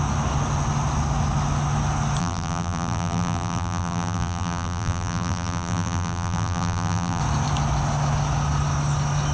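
Steady high-pitched insect chorus, like crickets, holding one unbroken tone, with a low steady hum underneath.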